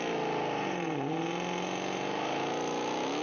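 Supercharged 5.7 Hemi V8 of a Dodge Charger held at high revs during a burnout with the rear tyres spinning. It starts abruptly, and its pitch sags about a second in, then climbs again.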